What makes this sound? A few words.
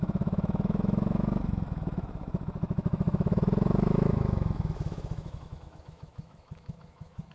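motorcycle engine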